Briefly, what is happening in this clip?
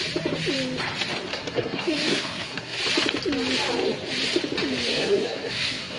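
Domestic pigeons cooing over and over, one low warbling coo after another.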